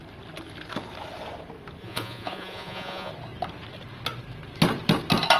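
Slotted steel spoon stirring and scraping rice and chickpeas in an aluminium pot, over a steady low hiss from the hot pot. Near the end comes a quick run of loud metal clinks as the spoon knocks against the pot and its lid, which is going on for the rice to steam.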